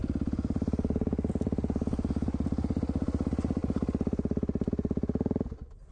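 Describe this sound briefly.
Dirt bike engine idling steadily with a fast, even pulse.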